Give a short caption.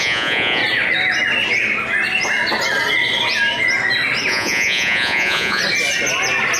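White-rumped shama (murai batu) singing a long, unbroken, varied stream of quick whistles and chattering notes.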